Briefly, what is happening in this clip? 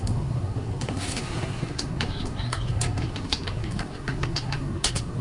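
Typing on a computer keyboard.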